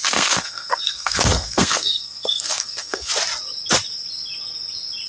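Footsteps crunching through dry leaves and undergrowth, about a dozen uneven steps that stop about three and a half seconds in. A steady high-pitched drone of insects runs throughout, with a few faint bird chirps.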